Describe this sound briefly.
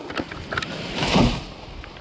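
Chainsaw running at idle and revved up in short bursts, four in two pairs, as it cuts into a pile of spruce branches.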